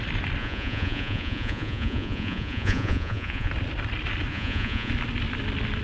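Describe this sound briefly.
Mountain bike rolling down a dirt trail: a steady wind rumble on the GoPro's microphone over the crackle of tyres on dirt and gravel, with scattered sharp clicks and knocks.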